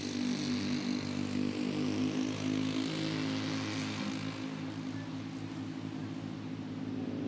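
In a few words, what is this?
go-kart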